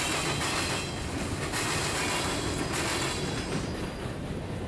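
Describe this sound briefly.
Freight cars rolling past over a railroad diamond crossing.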